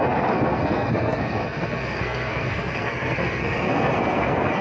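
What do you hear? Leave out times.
Caterpillar crawler bulldozer's diesel engine running steadily as it works the dirt piles. Gusts of wind hit the microphone several times.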